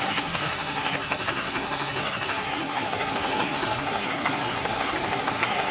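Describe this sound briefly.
Large belt-driven band sawmill running steadily with a fast, knocking pulse while its blade saws lengthwise through a big log.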